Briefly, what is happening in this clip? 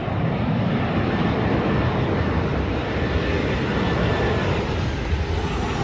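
Loud jet engine noise from a Boeing 737 airliner on the runway.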